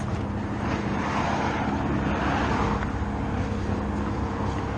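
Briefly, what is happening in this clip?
Road traffic: cars passing one after another, their tyre noise swelling and fading several times over a steady low engine hum.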